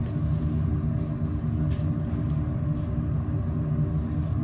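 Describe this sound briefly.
Steady low machine hum and rumble with a few held tones, from kitchen equipment running, with a couple of faint clicks.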